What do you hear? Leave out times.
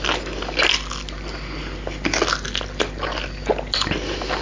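A person biting and chewing puri (fried Indian bread) with curry, heard close up: irregular sharp crunches and chewing sounds.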